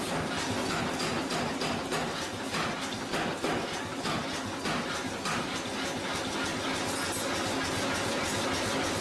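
Hot-forging of a red-hot steel hammer-head blank: heavy shop machinery runs steadily with rapid, irregular metal knocks, densest in the first half.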